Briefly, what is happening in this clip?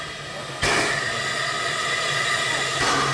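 Small 19th-century steam locomotives standing with steam up, hissing steadily over a low hum, with a few abrupt jumps in loudness.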